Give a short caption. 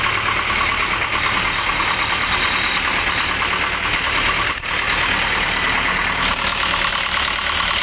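Massey Ferguson 2168 combine harvester running steadily.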